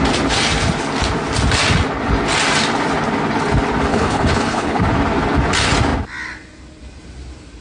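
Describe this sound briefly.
Plastic sheeting crinkling and brittle dried rice papads crackling and rustling as they are gathered up and piled onto a steel plate, with scattered clicks.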